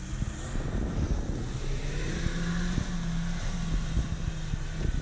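Off-road 4x4's engine running hard under load as its tyres churn loose gravel and dirt on a steep slope. The engine note steps up about two seconds in and then holds steady.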